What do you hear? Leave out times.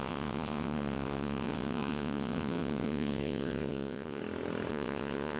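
Motorcycle engine running with passing road traffic; the engine tones rise and fall several times.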